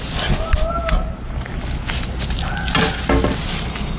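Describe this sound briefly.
Scattered scrapes and knocks of a shovel scooping soil from a wheelbarrow and dumping it into a planting hole, mixed with footsteps and gloved hands pressing loose dirt down.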